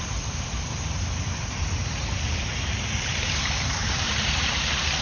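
Small garden pond waterfall splashing. The splash grows louder over the last couple of seconds, over a steady low rumble.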